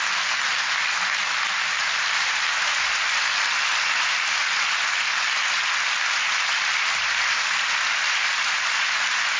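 A theatre audience applauding steadily, fading out near the end.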